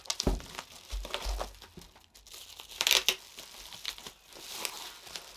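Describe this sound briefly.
Plastic bubble-wrap packaging crinkling and rustling in irregular bursts as it is pulled and peeled off a power supply unit.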